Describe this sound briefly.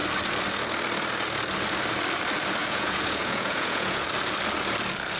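Cordless reciprocating saw running steadily as it cuts slowly through the copper-tube end of an air-conditioner condenser coil.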